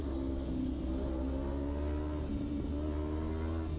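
Kawasaki Ninja 300 parallel-twin engine under way, its pitch dropping at an upshift right at the start and again near the end and holding fairly level in between, over a steady low rumble of wind on the helmet microphone.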